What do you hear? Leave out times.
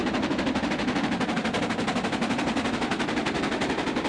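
Steam locomotive working hard with a heavy train, its exhaust beating rapidly, growing steadily louder as it approaches and passes close by.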